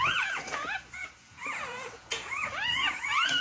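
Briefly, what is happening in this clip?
Newborn beagle puppies whimpering and squealing with high, wavering cries as they crawl about hungry, searching for their mother's milk.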